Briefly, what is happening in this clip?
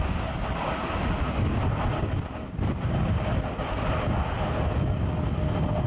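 Jet airliner engines running close by.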